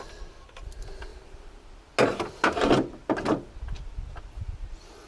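Ratchet and spark plug socket extension knocking and clattering on the car's metal as the old spark plugs come out of the engine: three loud sharp knocks about one and a half to three seconds in, among lighter clicks and tinks of tools and plugs being handled.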